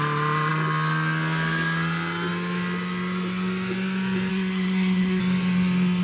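1986 Yamaha Enticer 340 snowmobile's two-stroke engine running under throttle as the sled pulls away, its pitch holding steady and slowly rising. Near the end the sound drops suddenly to a fainter engine hum.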